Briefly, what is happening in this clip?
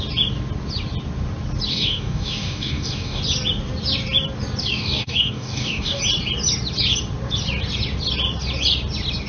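Small birds chirping in a busy, continuous chatter of quick chirps, faint, over a low steady hum.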